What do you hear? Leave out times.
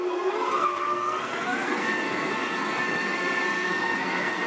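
Clanks and clicks of a stainless steel bowl and wire whisk being fitted to a Kenmore Elite bowl-lift stand mixer.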